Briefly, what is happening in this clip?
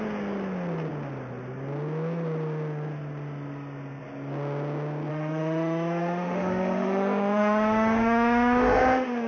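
Lotus Exige engine heard from inside the cabin while lapping a track.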